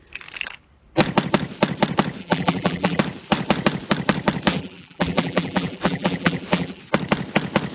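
Diamondback DB15 AR-15 rifle in 5.56 fired in rapid strings, about six shots a second, starting about one and a half seconds in and broken by two short pauses. A few faint clicks come before the first shot.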